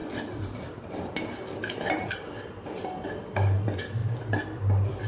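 Wooden spatula scraping and knocking against the bottom of an aluminium pressure cooker as split moong dal is stirred and roasted in ghee, giving irregular clicks and scrapes. A low hum comes and goes in the second half.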